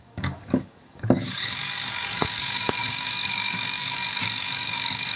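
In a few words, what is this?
electric motor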